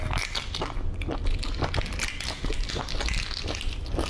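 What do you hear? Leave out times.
Close-miked mouth sounds of chewing egg, together with the crackle and small clicks of eggshell being cracked and peeled away by fingers, dense and continuous.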